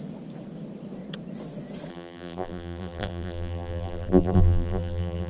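Small scattered clicks and knocks of fishing gear in a jon boat, with a low rumble setting in partway through. Near the end comes a short, loud sound falling in pitch, like a voice or call.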